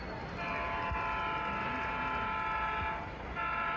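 Multi-chime diesel horn from a model locomotive's sound system: one long blast of about two and a half seconds, then a second blast starting near the end.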